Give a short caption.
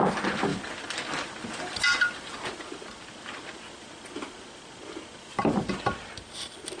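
The back of a chef's knife scraping the skin off a carrot on a marble cutting board, in quick strokes, with a few knocks of knife and carrot on the board in between.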